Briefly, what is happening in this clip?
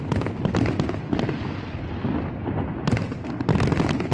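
Fireworks display.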